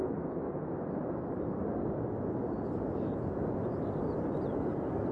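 Jet engine noise from a Sukhoi Su-35 twin-engine fighter in flight overhead: a steady, deep rushing rumble with no clear pitch, holding level throughout.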